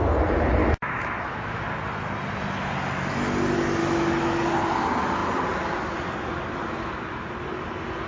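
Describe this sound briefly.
Jet engine noise of a Ryanair Boeing 737 touching down and rolling out.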